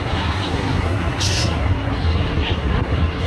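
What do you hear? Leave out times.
Steady low purring from tabby cats curled up together, close to the microphone.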